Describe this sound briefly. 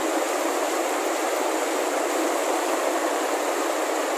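Rushing mountain stream running over rocks and rapids.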